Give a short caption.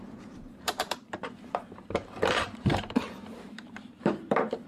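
Hands working the starter rope and plastic pull handle of an Echo chainsaw to free a temporary nut from the rope.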